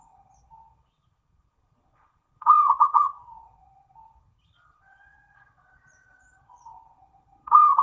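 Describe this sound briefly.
Zebra dove (perkutut) cooing: two loud phrases of quick, clipped coos.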